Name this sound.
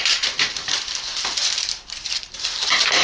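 paper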